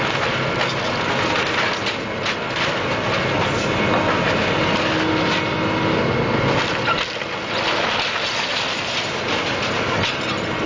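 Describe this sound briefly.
Caterpillar excavator demolishing a house: its engine runs with a steady whine under repeated wood cracking and splintering and debris clattering, with sudden changes a few times where clips are cut together.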